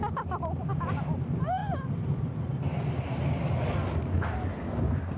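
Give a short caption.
Steady, loud rumble of a small steel roller coaster heard from a car on board.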